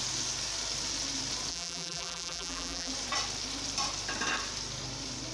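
Chopped onions, tomatoes and cumin sizzling steadily in hot ghee in a kadhai, with a few light clicks and one sharp knock near the end.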